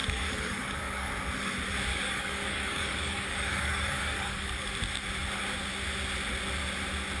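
Polaris Assault snowmobile's two-stroke engine running steadily under way, its pitch holding level with no revving up or down.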